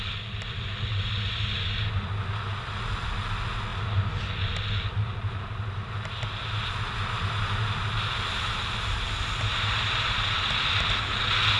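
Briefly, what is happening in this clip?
Airflow buffeting the microphone of a camera worn in paraglider flight.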